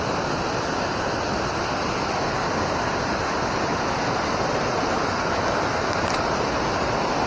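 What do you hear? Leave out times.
Steady rushing of fast river current, an even unbroken wash of moving water.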